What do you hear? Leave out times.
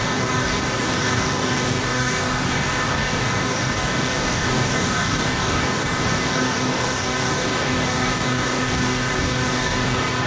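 Electric motor (NTM 2836 1200 kV) spinning a 10x5 APC propeller on a flying-wing model plane, running at a steady, constant pitch in cruise, picked up by the onboard camera together with rushing noise.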